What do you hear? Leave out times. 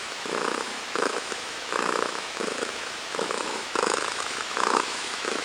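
Tabby cat purring while being stroked.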